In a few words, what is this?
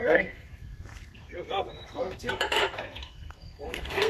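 engine crane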